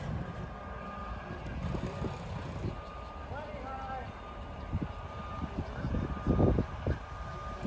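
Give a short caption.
Heavy diesel equipment running with a low rumble as a modular home section is craned up, while a backup alarm beeps repeatedly.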